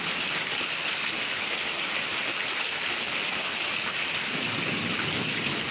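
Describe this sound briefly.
Steady rain falling during a thunderstorm.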